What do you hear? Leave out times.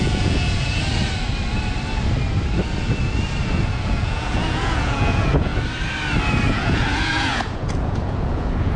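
FPV quadcopter's motors whining, the pitch rising and falling with the throttle, over wind noise on the microphone.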